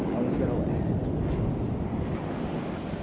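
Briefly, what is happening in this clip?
Ocean surf breaking and washing up a sandy beach, a steady rushing noise, with wind buffeting the microphone.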